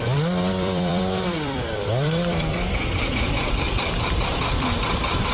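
Two-stroke chainsaw cutting through fallen tree branches, its engine pitch dipping sharply twice and climbing back. After about three seconds it gives way to a steady noisy background with a faint high whine.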